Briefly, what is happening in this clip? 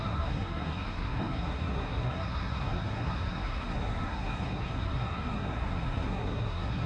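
F-35B Lightning II's F135 jet engine running on deck with its lift-fan doors open for short-takeoff/vertical-landing mode: a steady whine over a rumble.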